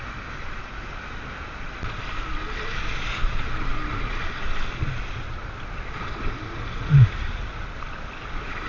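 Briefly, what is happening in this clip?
Rushing whitewater of river rapids churning around an inflatable raft, with a low rumble underneath.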